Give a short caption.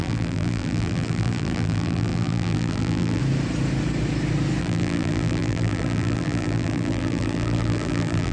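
ATV engine running steadily while riding, its note holding at a nearly constant pitch with small rises and dips.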